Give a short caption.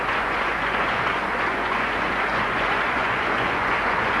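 Theatre audience applauding steadily at the final curtain of an opera.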